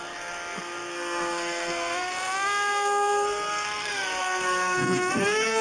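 Small RC delta-wing plane's motor and propeller whining in flight. The pitch dips and rises several times as the plane changes speed and passes, and climbs sharply near the end.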